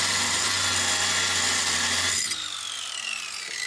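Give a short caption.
Grinder with an abrasive cutting disc running hard against a steel coil spring, a loud, steady high-pitched grinding.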